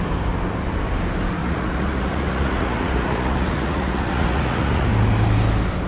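City street traffic noise: road vehicles running past in a steady low rumble, one engine's hum swelling about four seconds in and easing off near the end.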